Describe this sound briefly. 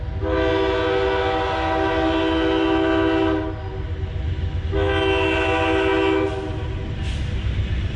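Diesel locomotive air horns sounding multi-note chords: two long blasts.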